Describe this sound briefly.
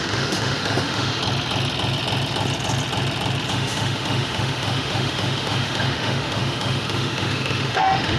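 Diesel engine idling with a steady, even chugging pulse. A few sharp knocks cut in over it.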